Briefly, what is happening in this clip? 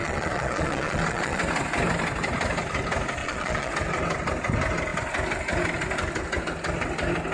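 An HMT 2511 tractor's two-cylinder diesel engine idling steadily with a rapid, even knock.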